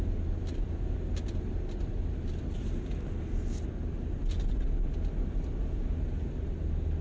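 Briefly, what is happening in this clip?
A road vehicle driving along a busy road: a steady low rumble of engine and tyres, with an engine hum that shifts up and down in pitch from time to time.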